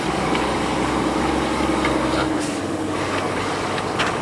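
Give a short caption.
A snowplough truck running along a snowy road, heard from inside the cab as a steady low engine and road hum, with a few faint, irregular clicks and rattles.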